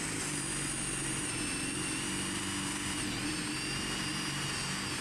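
Cordless drill running steadily under load as a flat spade bit with no threaded tip bores into pressure-treated wood. The motor whines continuously, and its pitch dips slightly about two and a half seconds in. Without a screw tip pulling it in, this bit cuts more slowly than a threaded one.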